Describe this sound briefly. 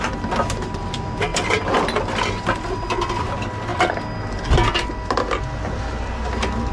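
Reverse vending machine for drink containers running with a steady whirring hum as cans and plastic bottles are fed in one after another. Repeated knocks and clatters come as each container goes through.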